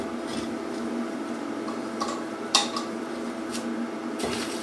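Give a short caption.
High-voltage electrical discharge crackling and fizzing as it burns branching tracks through a salt-water-wetted mahogany board, powered by a 12 kV neon sign transformer, over a steady electrical hum, with a few louder snaps.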